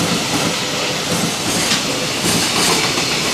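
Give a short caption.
EF210 electric locomotive hauling a long container freight train past at speed.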